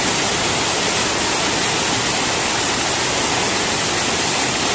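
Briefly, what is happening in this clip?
Small waterfall splashing steadily over rocks into a shallow pool.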